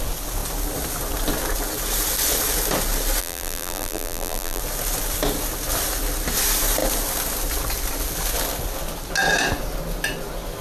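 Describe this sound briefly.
Chicken and vegetable broth boiling in a wide steel paella pan over a wood fire, a steady sizzling hiss, with a few light clicks.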